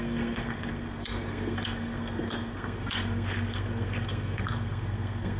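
Close-miked eating sounds of a rotisserie chicken, chewed and pulled apart by hand, with scattered sharp wet clicks, the two loudest about a second and three seconds in. A low steady hum sits underneath.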